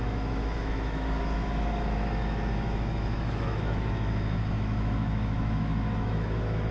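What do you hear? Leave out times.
Tractor engine running at a steady pitch under load, heard from inside the closed cab while it pulls a tillage implement across the field.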